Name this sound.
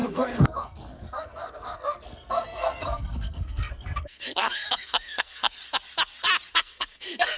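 animal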